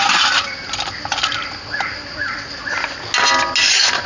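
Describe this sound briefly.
Metal spoon clinking and scraping against a steel wok and a stainless steel tray as a salad is tossed and served, in irregular knocks. A steady high insect drone sounds behind it.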